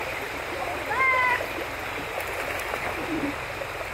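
Steady rush of shallow river water flowing. About a second in comes one short, high-pitched cry that rises and then holds for about half a second.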